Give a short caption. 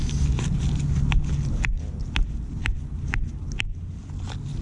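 A rock striking a metal object pulled up by magnet fishing again and again in an attempt to break it apart: sharp single knocks.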